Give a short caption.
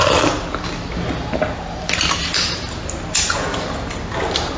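Person slurping wide translucent noodles in hot and sour soup from a cup, with chewing between. About five long, loud slurps stand out, with many small mouth clicks around them.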